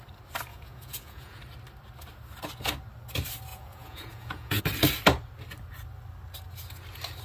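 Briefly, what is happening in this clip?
Unboxing handling noises: scattered clicks and knocks from the hard plastic pistol case, with foam, paper leaflets and a leather holster being handled.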